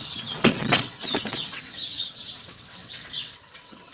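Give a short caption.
Small birds chirping steadily in the background, with a few metal clinks and knocks as the camshaft gear, its governor weights and springs are handled.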